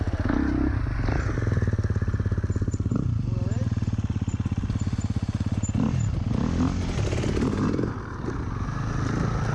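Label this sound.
dirt bike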